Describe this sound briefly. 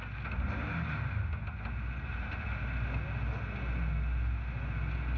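Racing vehicle running at speed, a steady deep rumble with wind buffeting the microphone.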